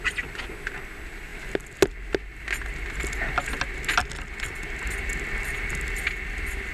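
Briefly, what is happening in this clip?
Jeep running slowly over rough, rocky ground, heard from inside the cab: a steady engine and drivetrain rumble. Throughout there is a rapid, irregular chattering of a camera tapping against the windshield.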